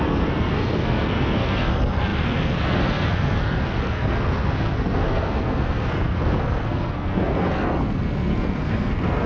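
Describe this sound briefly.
Vehicle driving on a rough dirt road: a steady, loud low rumble of engine and tyres, mixed with wind noise on the microphone.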